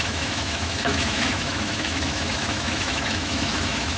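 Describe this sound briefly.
Diced potatoes and turnips sizzling gently in a nonstick frying pan while a wooden spoon stirs them, with occasional soft scrapes and sharper taps of the spoon against the pan.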